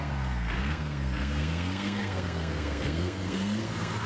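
Modified off-road jeep's engine revving up and down in repeated surges as it crawls over rough, bumpy ground.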